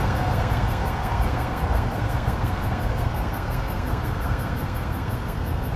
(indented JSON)
{
  "title": "竹圍, Tamsui Dist., New Taipei City - Next to the track",
  "date": "2012-04-19 20:01:00",
  "description": "Next track, Traveling by train, Water sound\nBinaural recordings\nSony PCM D50 + Soundman OKM II",
  "latitude": "25.14",
  "longitude": "121.46",
  "altitude": "5",
  "timezone": "Asia/Taipei"
}